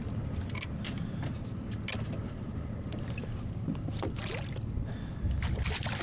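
A hooked bluefish splashing and thrashing at the water's surface near the end, over a steady low rumble with a few sharp knocks.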